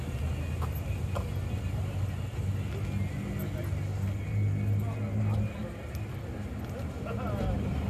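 Low, steady rumble of a car engine running close by, a little louder about halfway through, with people talking faintly in the background.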